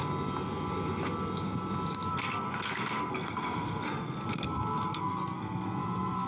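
Steady whir of the International Space Station's cabin ventilation fans and equipment, with several constant hum tones. Over it come occasional light knocks and scrapes as a floating astronaut pushes off hatch rims and handholds, with one sharper knock near the middle.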